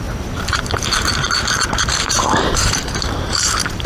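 Irregular crackling scrapes and small clicks of hands working a hook free from a freshly caught bass's mouth.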